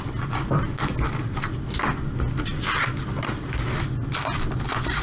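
Trading cards and a foil pack wrapper being handled and set down: scattered light clicks, taps and rustles.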